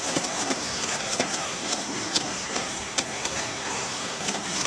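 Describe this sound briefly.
1952 Gottlieb All Star Basketball electromechanical pinball machine in play: irregular sharp clicks and clacks of its bumpers, relays and flippers over the steady din of a hall full of other pinball machines.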